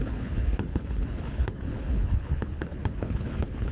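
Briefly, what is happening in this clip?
Aerial fireworks display going off in a rapid, continuous barrage: deep booming bursts overlapping with many sharp crackles and pops.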